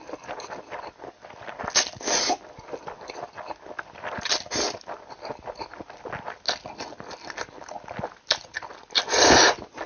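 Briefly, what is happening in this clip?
Close-miked chewing of barbecued pork neck and spicy bibim noodles.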